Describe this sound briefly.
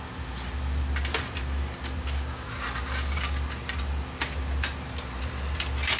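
Scattered light clicks and taps of hands working inside an opened stereo around its CD mechanism.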